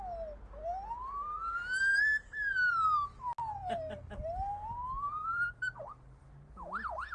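Australian magpie mimicking an ambulance siren. Several slow wails rise and fall, then turn into a fast warbling yelp near the end.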